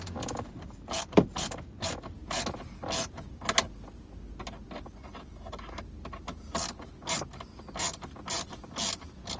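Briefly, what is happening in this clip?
Ratchet driver clicking as it works a dash trim screw out.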